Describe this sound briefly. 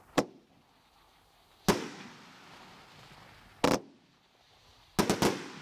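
Cutting Edge 'Patriotism' consumer firework cake firing shots, each a sharp bang that echoes away.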